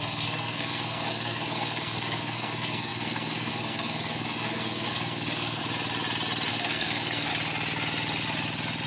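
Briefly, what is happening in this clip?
Corn sheller at work, driven by a Kubota single-cylinder diesel engine running steadily while corn cobs are fed into its hopper.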